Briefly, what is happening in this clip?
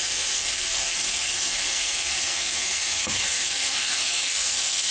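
Chicken pieces sizzling in oil in a cast-iron skillet, a steady hiss, with a few knocks of a wooden spoon against the pan as they are stirred.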